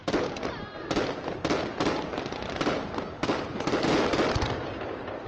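Aerial fireworks bursting in quick succession: a rapid string of sharp bangs with crackling between them, loudest around the middle and thinning out near the end.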